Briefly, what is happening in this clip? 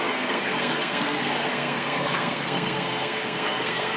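Steady machine hum and hiss at an even level, with a faint high tone and scattered faint ticks.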